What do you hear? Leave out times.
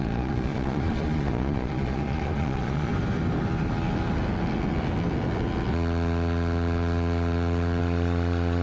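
Motorcycle engine running hard and revving.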